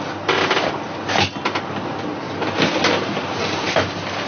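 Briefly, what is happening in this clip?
Camping gear being handled and set down on a wooden workbench: fabric and nylon bags rustling.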